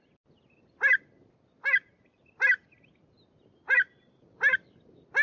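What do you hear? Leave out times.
Pied avocet calling.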